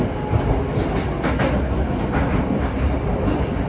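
Yokohama Municipal Subway Blue Line 3000S train running through a tunnel, heard inside the passenger car: a steady rumble of wheels on rail with a few short clicks from the track.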